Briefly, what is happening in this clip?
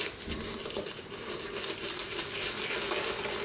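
Shaving brush working Cella shaving-soap lather over the cheeks, chin and neck.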